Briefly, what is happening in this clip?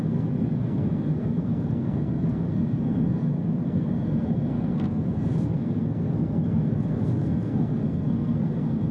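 Cabin noise inside an Airbus A330-200 climbing out after takeoff: the steady low roar of its General Electric CF6 turbofans and the rushing air, with a faint steady high whine.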